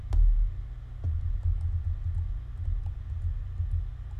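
A few light, separate clicks at a computer, made while stepping and repositioning a blur overlay in a video editor, over a low electrical-sounding hum.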